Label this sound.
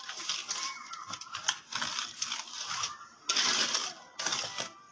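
trowel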